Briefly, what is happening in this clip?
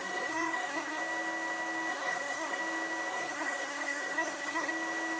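Laser cutter's fume filter unit running loud: a steady rushing fan noise with several steady tones on top, unchanging throughout.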